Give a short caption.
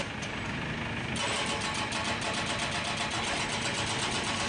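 Heavy diesel machinery running with a fast, even clatter.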